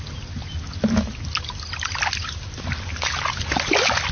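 Bare hands sloshing and splashing in shallow muddy water, several short splashes about a second apart, the strongest around four seconds in, as the hands grope for fish.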